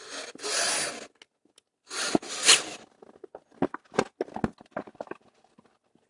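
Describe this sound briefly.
Plywood parts knocked and shifted on a table in a string of clicks and taps.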